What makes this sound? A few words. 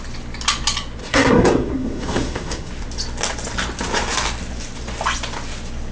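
dog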